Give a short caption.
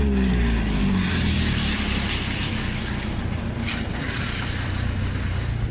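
A car drives past on the road below.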